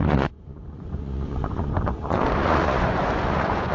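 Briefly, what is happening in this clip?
Strong wind buffeting the phone's microphone on an open ferry deck, a loud rushing rumble.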